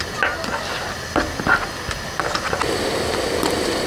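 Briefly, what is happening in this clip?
A thin metal chopstick clicking and scraping against a plastic tub while stirring octopus with wasabi, about five sharp clicks.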